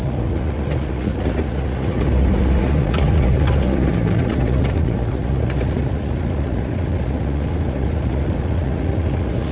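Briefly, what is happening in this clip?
Car engine and road noise heard from inside the cabin while driving.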